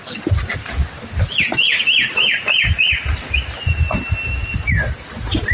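A faint bird call: a quick run of about six short falling notes, then a held whistle and two more short falling notes. Soft low footfalls go on underneath.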